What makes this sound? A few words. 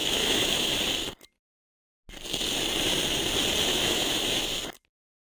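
sand scraping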